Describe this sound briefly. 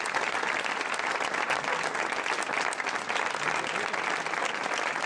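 Audience applauding: dense clapping that breaks out a moment in and holds at an even level.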